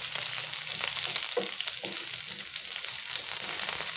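Sliced red onions sizzling and crackling in hot cooking oil in a pan, with a wooden spatula stirring them. The oil spits with a steady high hiss and many small pops.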